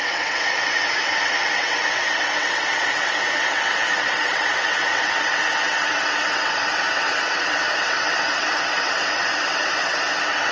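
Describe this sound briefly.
Embossing heat gun blowing steadily with a thin high whine from its fan, heating white embossing powder on a stamped greeting.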